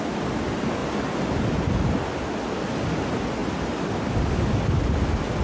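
Steady loud rushing of churning whitewater in a big river rapid, the Kern River running high and fast with snowmelt. Deep rumbling surges swell under the hiss of the water every couple of seconds.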